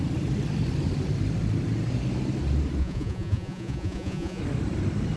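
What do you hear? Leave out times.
Steady low rumble of motor-vehicle engines and road traffic, motorbikes and cars, with no single event standing out.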